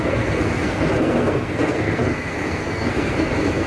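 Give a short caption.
Running noise heard from inside a JR East E531 series electric train at speed: a steady rumble of wheels on rail with a steady high whine over it, and now and then a faint clack over the track.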